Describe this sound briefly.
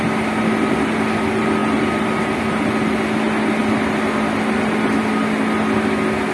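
JR 205 series motor car (MoHa 205) running at speed, its traction motors giving a steady high-pitched whine over the roar of wheels on rail.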